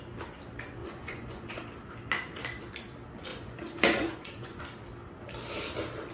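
Spoons and chopsticks clicking and scraping against small ceramic bowls while eating, a scatter of light clinks with one louder clink about four seconds in.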